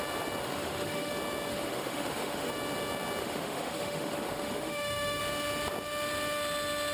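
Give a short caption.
The electric motor and propeller of a Multiplex EZ Star model plane whining steadily in flight, heard from the onboard camera, with wind rushing past.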